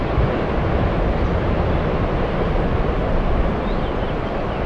east from Porto da Cruz - ocean
intense swoosh of ocean waves several dozen meters down the cliff.